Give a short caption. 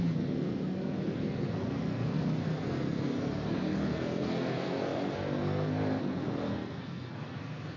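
A motor vehicle engine running close by, its pitch shifting up and down.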